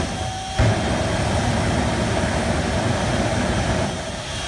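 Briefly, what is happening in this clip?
Jet engine on a monster fire truck running loud and steady as it torches a burning Jeep.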